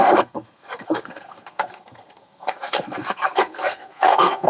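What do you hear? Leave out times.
Latex modelling balloons squeaking and rubbing against one another as hands twist and weave them together, in irregular bursts with a few short pauses.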